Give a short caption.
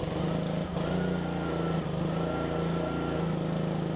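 Honda GCV160 single-cylinder engine on a pressure washer catching on the first pull of its recoil starter, with the choke on, and running steadily, with a steady high whine above the engine note. Its newly fitted carburetor is working: the engine runs well, the pump turning with no water hooked up.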